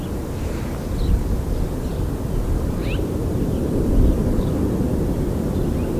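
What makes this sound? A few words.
jet airliner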